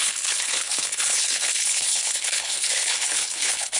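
Packaging crinkling and rustling as it is handled, with sharper crackles about a second in and around three seconds in.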